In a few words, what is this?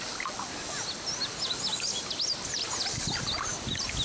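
birds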